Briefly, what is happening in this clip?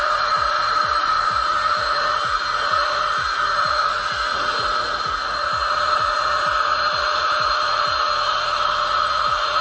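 Baseus A2 cordless handheld car vacuum running steadily: a small high-speed motor's even whine over a rush of air.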